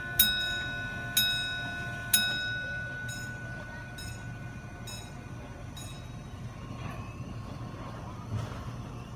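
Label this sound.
crossing bell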